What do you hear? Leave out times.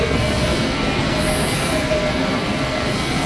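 Trujet G20 wide-format sublimation printer running: a steady mechanical rumble and hiss.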